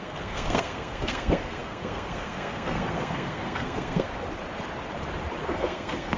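Shallow creek water running steadily over rocks, with a few light clicks and taps in the first couple of seconds.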